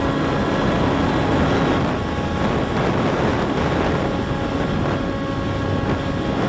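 Volantex Ranger 757-3 RC plane in cruising flight: its 3715 brushless outrunner motor and 10x6 propeller make a steady whine, with wind rushing past the onboard camera.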